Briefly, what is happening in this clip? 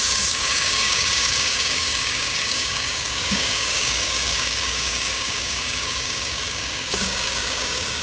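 Seasoned pork country-style ribs sizzling in hot olive oil in an Instant Pot's steel inner pot as they are laid in to brown.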